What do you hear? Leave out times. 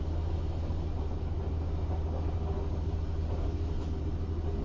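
Alstom Coradia LINT 54 diesel railcar running, heard from the driver's cab: a steady engine drone and rolling noise.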